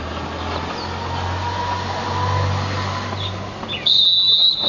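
A motor vehicle's engine rumbles past, swelling and fading, then a loud, shrill whistle blast starts suddenly about four seconds in and holds for about a second.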